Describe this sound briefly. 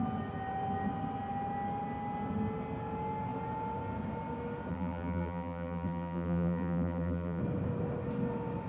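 An Alstom Citadis light-rail tram running, heard from inside the car: a steady rumble of wheels on rail under the electric traction motors' whine. The whine dips a little.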